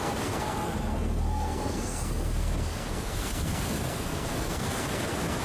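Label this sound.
ocean waves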